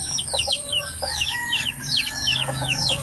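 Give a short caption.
Flock of chickens, laying hens, clucking and calling over a steady chorus of quick high chirps.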